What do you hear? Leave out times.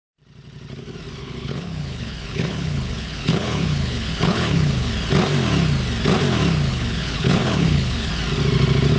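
KTM 1290 Super Adventure's V-twin engine revving through an SC-Project titanium and carbon-fibre Adventure exhaust.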